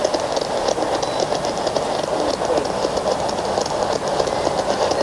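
Ghost box (spirit box) radio sweeping through stations: a steady hiss of static broken by rapid clicks as it jumps from channel to channel.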